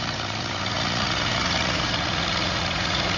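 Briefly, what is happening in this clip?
Powertrac Euro 50 tractor's diesel engine running hard and steady as it pulls two heavily loaded sugarcane trailers, a load heavy enough to lift its front wheels off the ground.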